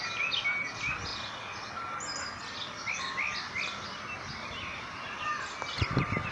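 Several birds chirping and singing with many short, quick notes. A low rumble comes in about five and a half seconds in.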